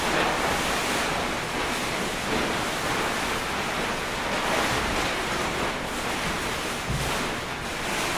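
Large crinkly tarp-like sheets rustling and shifting in waves of noise as bodies move beneath them, with a soft low thump about six and a half seconds in.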